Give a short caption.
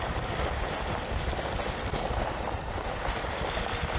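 Car driving on a gravel road: steady tyre noise over loose gravel with the engine's rumble underneath.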